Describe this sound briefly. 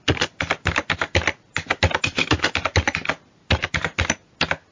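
Typing on a keyboard: rapid runs of keystroke clicks broken by short pauses.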